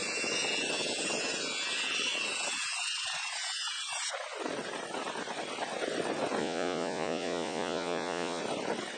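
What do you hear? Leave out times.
Bench polisher motor running while a steel ratchet is pressed against the spinning buffing wheel: a steady high whine over a rushing hiss.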